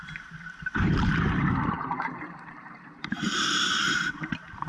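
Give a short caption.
Underwater breathing of a scuba diver through a regulator.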